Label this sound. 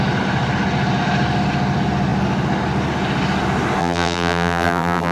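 diesel locomotive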